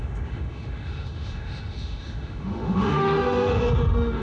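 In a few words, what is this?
red deer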